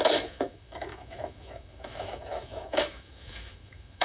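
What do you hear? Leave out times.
Hand handling noise at the bobbin area and needle plate of a Brother sewing machine: light rubbing and scraping with a few sharp plastic clicks.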